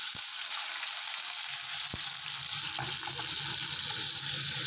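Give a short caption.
Paneer cubes sizzling as they fry in hot oil in a pan: a steady hiss with a few faint pops.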